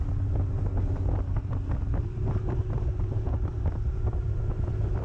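Boat motor running steadily, its hum shifting slightly about one and a half seconds in, under heavy wind buffeting on the microphone.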